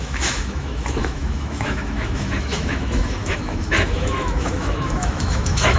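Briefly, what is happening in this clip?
Keeshond puppy crunching crispy dried chicken feet, a run of irregular sharp cracks as it bites through the bones, with the dog breathing between bites.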